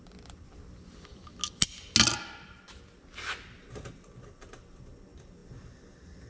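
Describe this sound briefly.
Hand tools handled on a workbench: a few sharp clicks of a wire stripper/crimper.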